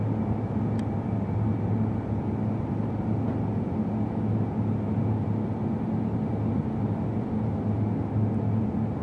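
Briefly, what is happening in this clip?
Steady hum of factory machinery: a constant low drone with a thin high whine over it, holding level throughout, with two faint clicks.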